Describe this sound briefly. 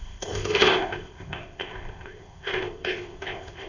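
Scattered light clicks and taps of small parts being handled at a pressure washer's brass pump head.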